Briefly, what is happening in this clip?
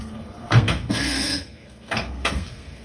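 CNC milling machine.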